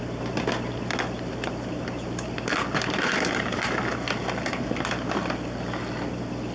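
Scattered sharp clicks and knocks, the loudest cluster about two and a half to three and a half seconds in, over a steady low hum. The knocks fit a handheld camera being moved and bumped about at an aquarium's glass.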